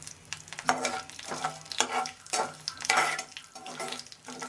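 Urad dal and mustard seeds sizzling in hot ghee in a kadai, with a spatula stirring and scraping the pan in strokes about every half second: the dal is being fried for the tempering until it turns reddish.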